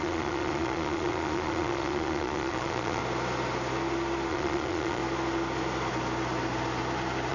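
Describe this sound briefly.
Bobcat S160 Turbo skid steer's turbocharged diesel engine running steadily while the machine is operated, with a humming tone that comes and goes several times over the engine noise.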